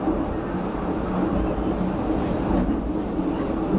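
Penang Hill Railway funicular car running on its track, heard from inside the car: a steady low hum over an even rumble of wheels on rail.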